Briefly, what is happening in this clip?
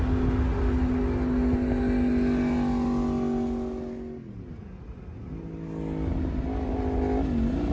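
Sport motorcycle engine running at high revs close alongside.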